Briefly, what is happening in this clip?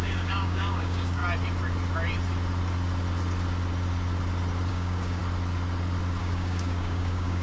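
Cabover semi-truck heard from inside the cab while cruising at highway speed: a loud, steady, low engine drone with an even hum.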